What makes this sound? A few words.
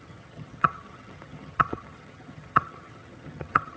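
clock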